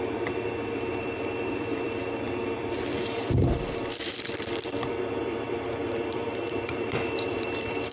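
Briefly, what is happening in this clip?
Small handling sounds at a watchmaker's bench while case clamps are fitted to a watch movement.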